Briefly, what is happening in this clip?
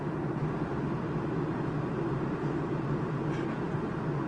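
Cabin noise of a jet airliner in flight: a steady, even low drone of engines and airflow that does not change.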